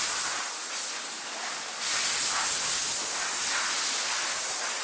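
Loud, steady hiss with no pitch to it, strongest in the high range. It eases a little about a second in and comes back up about two seconds in.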